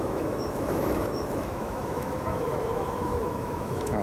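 Steady low outdoor background rumble with no distinct event, and two faint short high chirps in the first second and a half.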